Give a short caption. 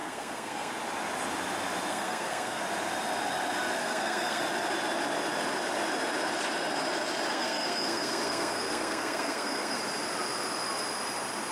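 Toronto Flexity Outlook low-floor streetcar passing at street level, its wheels running on the rails.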